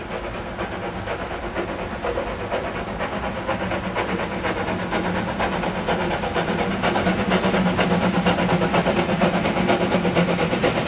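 Class 75 tank steam locomotive 75 1118 approaching under steam with a passenger train: steam exhaust and running gear on the rails growing steadily louder as it nears.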